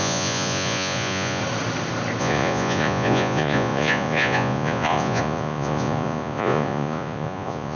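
Pumpkin purée poured into a hot, oiled nonstick frying pan, sizzling with a steady hiss. Over it come sharp metal clicks, a quick run from a spoon scraping out the mixing bowl and a ladle knocking the pan, with one sharp knock near the end.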